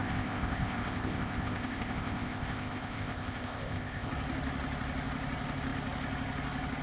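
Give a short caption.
Ferrara fire ladder truck's diesel engine idling steadily at close range.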